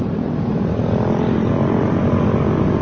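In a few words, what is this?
vehicle engine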